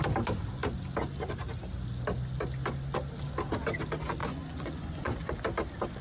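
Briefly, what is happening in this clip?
Irregular clicks and knocks from hands working a playground pirate ship's steering wheel.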